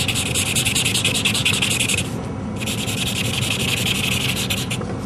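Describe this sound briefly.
Felt-tip marker scribbling on paper in rapid back-and-forth strokes as it shades in colour.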